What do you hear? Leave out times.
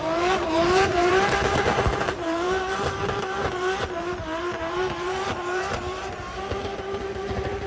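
Racing car engine revving hard, its pitch climbing and dropping again and again in quick succession.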